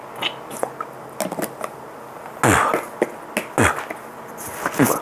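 Three short, sharp spits about a second apart into a bottle, a snuff dipper spitting tobacco juice, with faint mouth clicks between.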